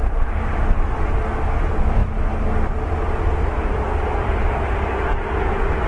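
Boeing 737-8 MAX's CFM LEAP-1B jet engines running as the airliner rolls along the runway: a steady low rumble with a steady droning hum, one lower hum dropping away about two and a half seconds in.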